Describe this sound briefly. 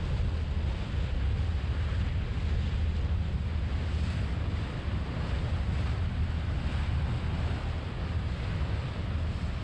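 Wind buffeting the GoPro's microphone on the bow of a boat under way, a steady low rumble over the even hiss of water rushing past the hull.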